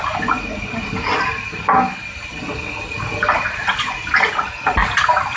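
Wooden spoon stirring a thin, watery gram-flour and yogurt kadhi batter in a steel pot, not yet boiling. The liquid sloshes, and the spoon knocks sharply against the pot about two seconds in and again near the end.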